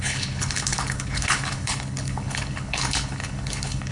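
Crinkling and rustling of a heat-sealed plastic tobacco pouch being handled and opened by hand, with a few sharper crackles through the middle.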